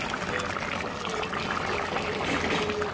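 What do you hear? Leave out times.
Thick tamarind fish curry bubbling in a wide pan: a steady simmer with many small pops.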